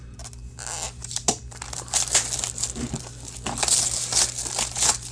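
Wrapper of an Upper Deck Artifacts hockey card pack crinkling and tearing as it is opened by hand, in irregular crackles that thicken from about half a second in. A steady low hum runs underneath.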